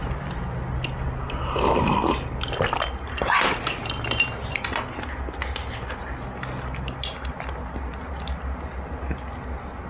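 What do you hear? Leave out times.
Close-miked eating: chewing and slurping instant noodles, with chopsticks clicking against the dish.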